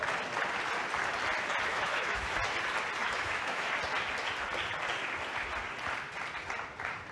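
Lecture-hall audience applauding, a dense patter of many hands that swells quickly and fades away near the end.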